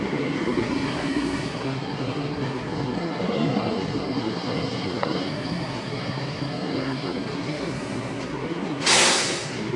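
Metro-North M8 electric commuter train running at the station, a steady rumble with a thin high wheel squeal over it. About nine seconds in comes a short, loud burst of hiss.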